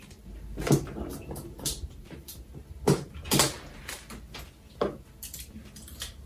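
Packaging being handled and opened: scattered short knocks and rustles, several separate ones a second or so apart.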